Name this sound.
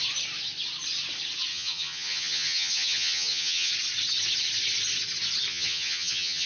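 birds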